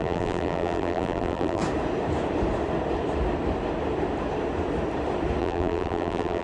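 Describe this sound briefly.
R46 subway car running along the track, heard from inside: a steady rumble of wheels and running gear, with an occasional sharp click over the rails.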